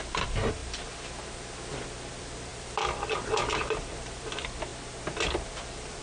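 Handling clunks of a Dual 1228 turntable's platter being set back onto the spindle: a few soft clicks at first, a sharp knock about three seconds in followed by a quick run of smaller knocks, and one more knock near the end.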